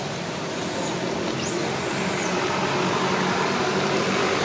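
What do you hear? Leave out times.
Steady hiss of rain with a low motor-vehicle engine hum.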